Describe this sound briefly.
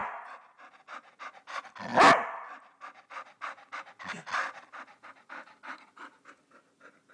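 Dog giving short loud barks, seven in all, some singly and some in quick pairs, with rapid panting between them.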